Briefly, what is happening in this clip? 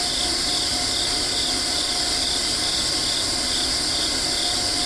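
Steady chorus of singing insects outdoors.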